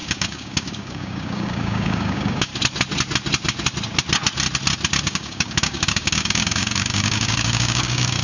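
Avro 504K's Gnome rotary engine running, a rapid crackle of separate firing pops. Twice the crackle eases into a smoother, steadier drone for a second or two before the pops pick up again.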